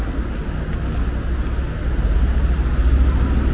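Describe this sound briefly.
Street traffic.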